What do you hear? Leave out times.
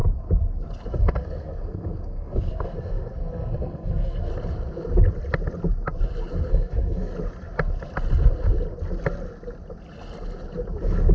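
Kayak paddling: the paddle blades dip and splash in uneven strokes, and water sloshes and laps against the hull.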